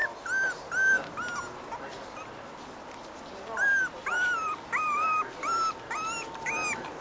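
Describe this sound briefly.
Cocker spaniel puppies squeaking and whimpering.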